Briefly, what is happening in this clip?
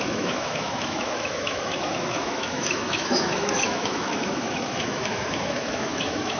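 A cat lapping water from its bowl.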